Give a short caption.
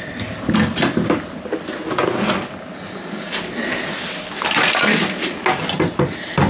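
Irregular metallic clinks, knocks and scrapes of a small circulator pump motor and its mounting bracket being handled and fitted together.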